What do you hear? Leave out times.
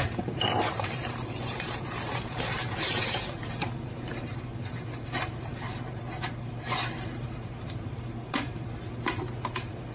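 Handling noise of a plastic Wi-Fi router and its accessories: a burst of rustling tissue paper and several knocks and clicks of plastic parts being picked up and set down.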